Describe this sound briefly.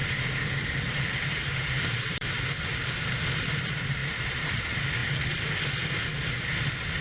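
Steady rush of wind over a moving camera's microphone, mixed with the roar of freeway traffic passing close by.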